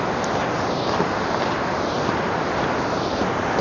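Steady rushing of white-water rapids.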